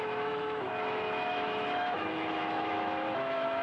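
Gong Station numbers-station recording: a slow sequence of chime tones, each held about a second and a quarter before stepping to a new pitch.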